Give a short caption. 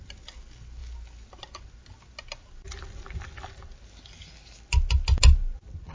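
Wire whisk stirring a thin milk-and-egg corn custard mixture in a glass measuring cup, its wires clicking lightly against the glass.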